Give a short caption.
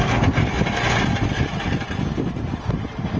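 Heavy diesel truck engines running at idle, a steady low hum. The sound changes abruptly a few times.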